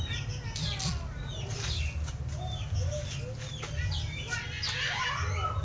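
A small owl flapping its wings while hanging by its tether, with sudden flurries of wingbeats about a second in and again near the end. Small birds chirp throughout.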